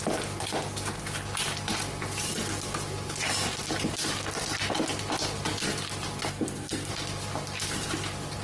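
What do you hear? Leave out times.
A spatula stirring a thick paste of white glue and cornstarch in a glass bowl.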